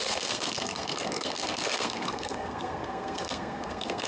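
A small blind-bag wrapper crinkling and tearing as it is pulled open by hand. The crinkling is busiest for the first two seconds or so, then drops to a few light clicks before picking up again at the end.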